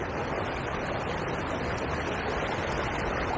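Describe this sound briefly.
Small river running steadily, a rushing of fast water over a shallow run.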